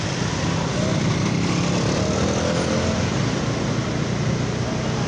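Road traffic: motorcycle and car engines running in slow, dense traffic, a steady drone with a few engine notes wavering up and down around the middle.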